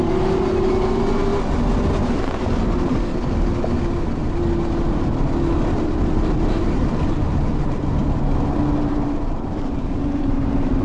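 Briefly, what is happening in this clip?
Car engine under hard throttle at speed on a race track, heard on board over heavy road and wind rumble.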